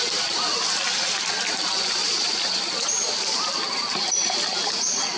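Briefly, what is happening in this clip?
Outdoor tree-canopy ambience.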